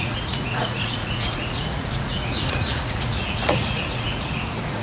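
Small birds chirping, a run of short high notes repeated over and over, with a couple of soft clicks from a cat biting at a bamboo leaf.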